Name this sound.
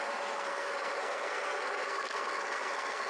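scooter engine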